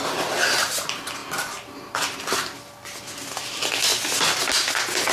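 A small cardboard box being opened by hand and a folded paper instruction sheet pulled out and unfolded: scraping and rustling of cardboard and paper, with a run of sharp paper crackles near the end.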